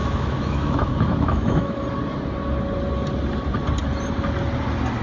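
Railroad crossing warning bell ringing steadily as the gate arms lift, fading out about three and a half seconds in, over a low rumble of road vehicles moving off across the tracks.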